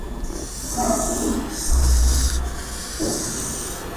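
Scratchy writing strokes of a pen or marker across a writing surface, in two stretches, with a dull low thump about two seconds in.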